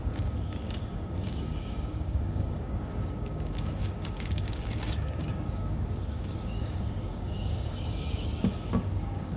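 Plastic wrapper of a chocolate wafer bar crinkling and tearing open, with a burst of crackling about three and a half to four and a half seconds in, over a steady background rumble.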